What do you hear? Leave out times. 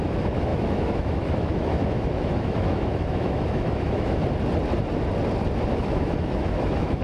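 Steady rush of wind and road noise on a motorcycle-mounted camera at a constant cruising speed, with the motorcycle's engine running underneath.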